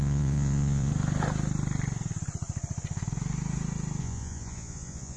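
Motorcycle engine pulling hard up a loose dirt slope, loud for about two seconds, then easing off and fading as the bike moves away.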